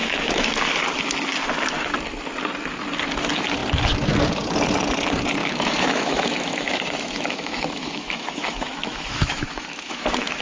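Mountain bike rolling over a loose gravel track: tyres crunching on the stones, with a constant patter of small clicks and rattles from the bike. A heavier knock comes about three and a half seconds in, like the wheel hitting a bump.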